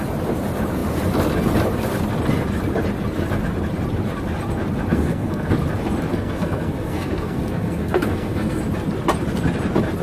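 Moscow monorail car running along its elevated track, heard from inside: a steady rumble with a few sharp clicks near the end. At the very start an oncoming monorail train passes close alongside with a brief rush of noise.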